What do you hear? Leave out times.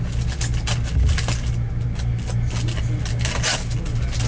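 Foil trading-card pack wrappers being torn open and handled.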